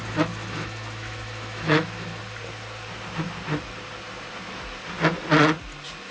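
Short plastic knocks and scrapes, about eight of them, as a large 3D-printed plastic planet is turned by hand and resists turning. A steady low hum runs underneath.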